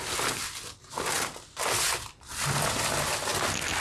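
White plastic sheet crinkling and rustling in repeated strokes as hands press and knead hot steamed wheat-flour papad dough (khichu) through it.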